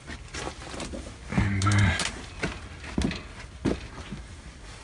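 Footsteps and scattered knocks on an old barn's wooden floor and debris, with a brief low-pitched sound about one and a half seconds in.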